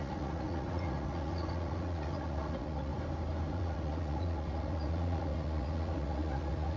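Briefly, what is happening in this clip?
Bulldozer's diesel engine running steadily under load.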